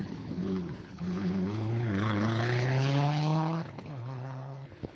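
Rally car engine accelerating hard out of a hairpin, its note climbing steadily for a couple of seconds and loudest at the top, then dropping abruptly to a lower, steady note as the driver lifts or shifts. A few sharp cracks follow near the end.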